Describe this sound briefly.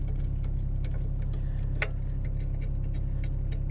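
Scattered light metal clicks and clinks of a steel locking plate and threaded bolt being fitted and hand-threaded into a mini excavator bucket's hitch.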